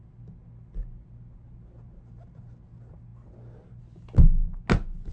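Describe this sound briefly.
Hands working a black hard-shell Flawless Football card case, which will not open.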